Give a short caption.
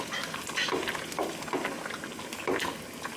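Spoon stirring a pot of thick rice porridge (congee) with added meat.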